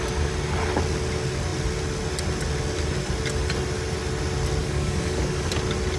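Car interior while driving slowly: a steady low rumble of engine and tyres with a faint steady hum, and a few faint ticks.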